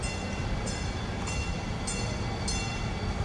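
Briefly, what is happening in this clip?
Santa Clara VTA light rail train rolling into a street-level station with a steady low rumble.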